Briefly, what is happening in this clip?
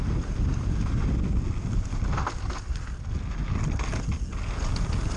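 Giant Reign mountain bike descending a wet, rocky dirt trail: tyres rumbling over dirt and gravel, wind on the microphone, and constant knocks and rattles from the bike over the bumps, with a few brief lulls.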